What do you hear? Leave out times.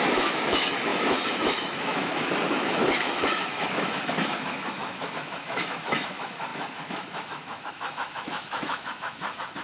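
Steam-hauled passenger train passing close by and going away.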